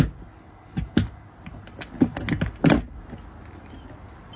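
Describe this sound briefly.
A few irregular knocks and clunks of metal parts being handled.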